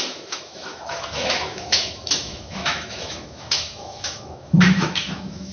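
A stiff brush dabbing and scrubbing water onto the cut edge of a fresh cement screed: a dozen or so short wet strokes, about two a second, wetting the joint so the next screed pour will bond to it.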